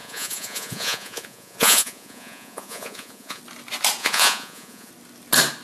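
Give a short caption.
Orange Nerf foam-dart blaster being handled, primed and fired: four sharp plastic clacks.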